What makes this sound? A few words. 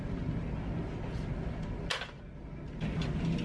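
plastic packaging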